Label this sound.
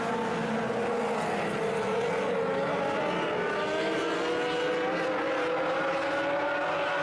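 race cars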